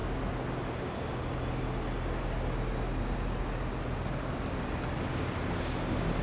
klein holland - Gleiss Fünf
Zoom H6 XY 90° mic.
4 april 2018, 13h32
Nordrhein-Westfalen, Deutschland, 4 April, ~14:00